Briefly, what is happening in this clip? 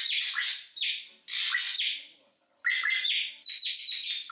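A caged drongo singing: loud, harsh chattering phrases repeated in quick bursts with short gaps between them, and a few whistled zigzag notes mixed in.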